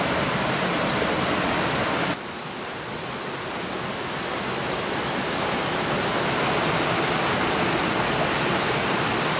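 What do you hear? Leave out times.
Steady rush of a stream running over small cascades.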